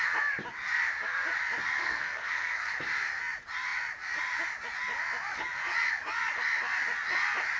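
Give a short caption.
Many crows cawing at once, a steady, dense din of overlapping caws with no pauses: crows mobbing and fighting a hen.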